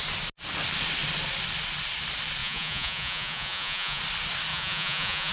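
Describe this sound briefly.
Steady hiss and sizzle of food cooking on a plow-disc griddle over a wood-fired stove, with a low wind rumble underneath.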